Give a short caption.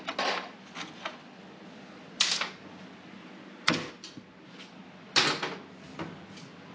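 Scattered sharp clunks and knocks of hands and parts handled at a classic pickup's steel door and cab, over a steady low hum.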